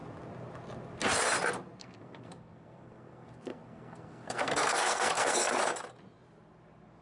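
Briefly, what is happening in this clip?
Metal cutlery clattering and rattling in a kitchen drawer's plastic tray as a spoon is rummaged for, in three bursts.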